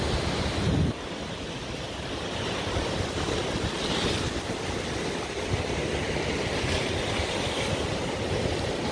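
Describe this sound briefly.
Rough ocean surf breaking and washing over rocks in a steady roar, with wind buffeting the microphone.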